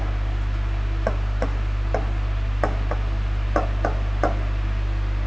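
Stylus tip tapping and clicking on the glass of an interactive whiteboard screen while writing: a dozen or so light, irregular ticks over a steady low mains hum.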